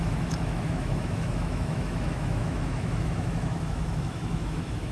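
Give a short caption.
Steady low rumble of a vehicle engine idling.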